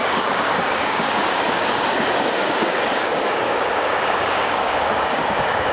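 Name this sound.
freight train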